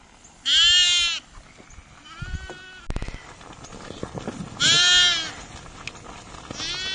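Sheep bleating four times, each call under a second long, two of them loud and two fainter. A single loud, low thump sounds between the second and third bleat.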